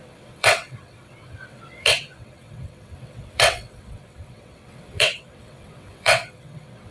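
Wall switch flicked off and on repeatedly, six sharp clicks a little over a second apart. It cuts and restores mains power to the charger of a relay-switched emergency lamp, testing whether the lamp comes on by itself when the power goes.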